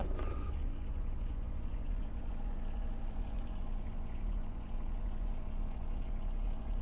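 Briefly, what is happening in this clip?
A John Deere compact tractor's diesel engine idles steadily while its hydraulics lower the dump cart's bed.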